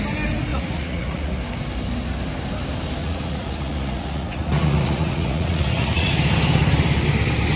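Street noise with motor vehicle engines running. About halfway through the sound changes suddenly and a louder engine runs close by, steady and low with a fine regular pulse.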